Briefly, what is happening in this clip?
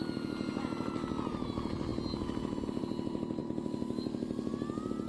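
Electric motor and propeller of an RC model Cessna 182 whining.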